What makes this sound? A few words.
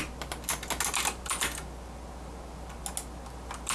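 computer keyboard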